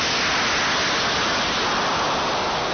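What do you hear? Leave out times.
RC model jet's engine and rushing airflow heard through an onboard camera mic, a loud, even hiss-like roar.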